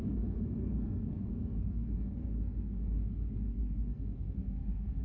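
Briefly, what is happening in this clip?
Boeing 737-700 cabin noise of the CFM56-7B jet engines and rolling airframe as the airliner runs along the runway after landing.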